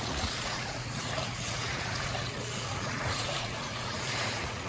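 Small sea waves lapping gently on a pebble shore, with a steady low hum underneath and some wind on the microphone.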